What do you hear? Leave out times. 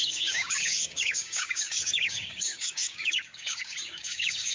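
Budgerigars chattering and warbling: a continuous stream of quick, high chirps mixed with squawks, with no pauses.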